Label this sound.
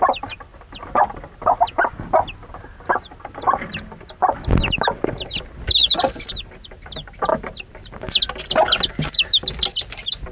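chickens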